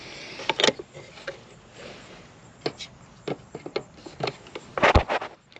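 Sharp plastic clicks and knocks as the flip lid of an outdoor outlet's weatherproof cover is lifted and a plug-in receptacle tester is pushed into the GFCI receptacle. The loudest knock comes a little past four and a half seconds in.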